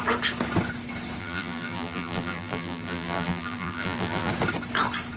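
Cloth rustling and flapping as a floral pillowcase is shaken out and pulled over a pillow, in short irregular bursts, the loudest at the very start, over a faint steady hum.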